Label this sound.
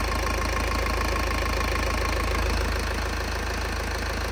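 diesel engine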